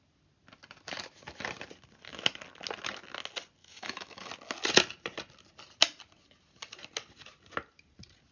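The cardboard-and-plastic blister pack of a Hot Wheels die-cast car is torn and crinkled open by hand. Several sharp cracks stand out in the rustling, the loudest about four and a half and five and a half seconds in.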